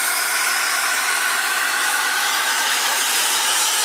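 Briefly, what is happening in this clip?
A steady rushing hiss, its tone slowly sweeping up and down.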